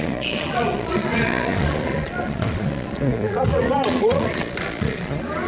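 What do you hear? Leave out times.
Basketball bouncing on a hardwood gym floor amid players' and spectators' shouts, echoing in a large hall.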